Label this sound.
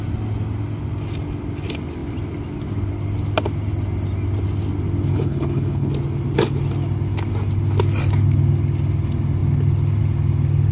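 engine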